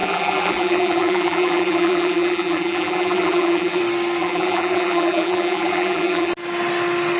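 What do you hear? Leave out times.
Electric hand mixer running at a steady speed, its twin beaters whisking thin cake batter in a plastic bowl: a steady motor hum with a whir of beaters in liquid.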